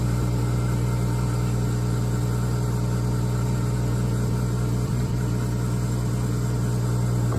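A high-mileage GMC Envoy's engine idling steadily just after a cold start in sub-zero cold. The owner calls it terrible-sounding.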